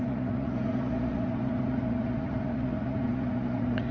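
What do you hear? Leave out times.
Steady low hum of a running motor or household appliance.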